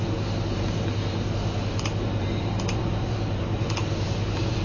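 A computer mouse clicked four times, single sharp clicks spread over a few seconds, over a steady low hum.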